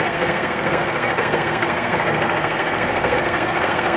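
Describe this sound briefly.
Industrial centrifuge with a stainless-steel drum running: a loud, steady mechanical noise of the motor and spinning drum that holds even throughout.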